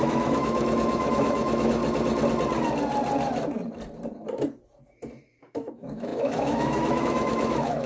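Computerized sewing machine stitching at a steady speed, a motor whine with rapid needle ticks. It slows to a stop a little over two and a half seconds in while the fabric strip is pivoted at the corner, then starts up again about two and a half seconds later.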